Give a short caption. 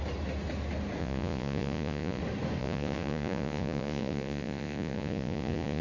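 Norfolk Southern freight train approaching with a low, steady diesel rumble that grows louder.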